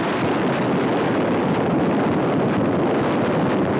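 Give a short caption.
Loud steady wind rush over the microphone mixed with the running noise of an electric multiple unit local train moving at speed, recorded out of the coach's open window.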